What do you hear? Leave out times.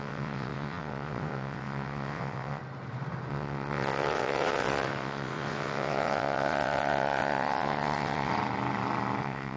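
Demolition derby trucks' engines running and revving hard, the pitch rising and falling again and again as several trucks accelerate and ram.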